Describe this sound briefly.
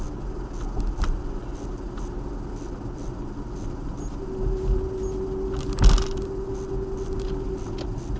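Car driving, heard from inside the cabin through a dashcam: steady road and engine rumble with a faint hum, broken by a few sharp knocks.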